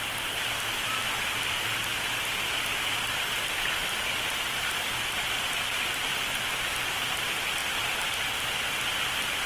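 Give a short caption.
Steady outdoor hiss with no clear pitch, with a few faint ticks.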